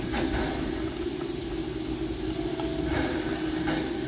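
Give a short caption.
Harz narrow-gauge class 99.23–24 steam locomotive standing with steam up: a steady hiss of escaping steam over a steady low hum.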